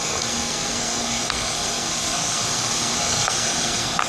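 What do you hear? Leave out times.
Camcorder handling noise: scattered sharp clicks and taps as the camera is moved, over a steady hiss.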